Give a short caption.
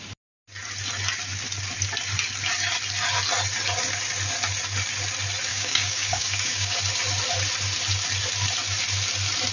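Bone-in rib chops sizzling steadily as they fry in butter in a non-stick pan.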